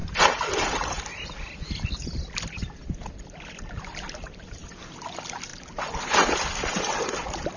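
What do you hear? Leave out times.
Bamboo polo fish trap slammed down into shallow muddy water again and again.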